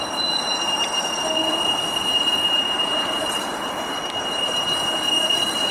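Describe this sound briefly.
TTC Flexity Outlook streetcar's wheels squealing in steady high-pitched tones as it rounds the curve of the loop track.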